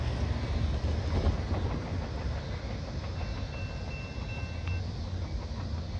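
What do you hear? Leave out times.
A train running by on the tracks, a steady rumble with clatter from the wheels.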